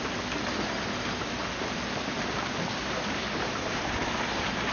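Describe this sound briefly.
Freezing rain falling on an ice-glazed deck and trees: a steady hiss.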